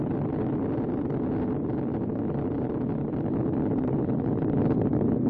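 Steady rumble of Space Shuttle Atlantis's solid rocket boosters and three main engines during ascent, with the main engines throttled down for maximum dynamic pressure. It grows slightly louder near the end.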